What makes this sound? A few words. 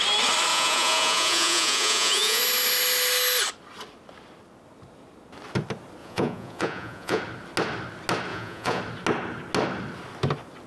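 drill, hammer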